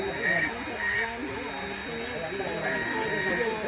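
Handheld electric rotary engraving tool cutting into a stone headstone to deepen the carved inscription letters, a steady high whine.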